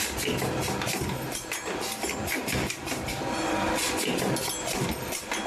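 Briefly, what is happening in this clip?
Automatic strip ring forming and welding machine running: a steady motor hum under frequent mechanical clicks and clanks as the strip is fed, bent into rings and clamped.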